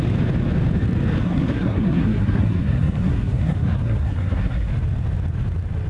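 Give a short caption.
Boeing 737-800's CFM56-7B turbofan engines at takeoff power during the takeoff roll: a loud, low jet rumble.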